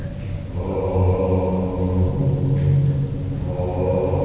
Valbonnais, France - Valbonnais mine
Resonance in the Valbonnais cement underground mine. Friends are walking more and more far. It's becoming hard to understand them because of the underground cathedral reverberation.
24 May